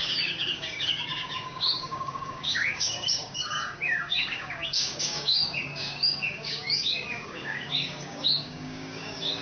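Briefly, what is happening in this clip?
Caged songbirds singing and calling, a dense overlapping mix of chirps, whistles and trills from more than one bird, over a faint low hum.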